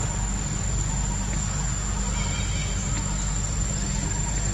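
Insects keep up a steady high-pitched drone, one unbroken tone, over a faint low hum. A few faint short chirps come in about halfway through.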